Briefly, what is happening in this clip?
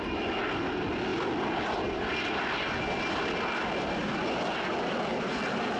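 F-35B's F135 jet engine and lift fan running as the jet hovers in vertical-landing mode.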